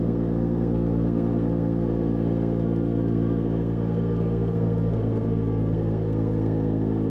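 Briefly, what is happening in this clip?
BMW R1200GS LC Adventure's liquid-cooled boxer twin running steadily under way.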